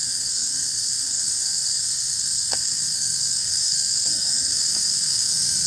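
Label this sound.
insects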